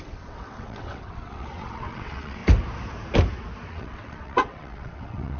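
Car doors thumping shut twice, a little over half a second apart, then a short sharp beep, over a steady background of car and street noise.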